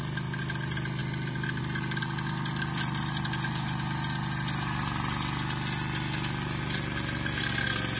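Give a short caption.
AS-Motor 830 Enduro ride-on high-grass mower's 14 hp engine running steadily as the machine mows and mulches overgrown grass and brush.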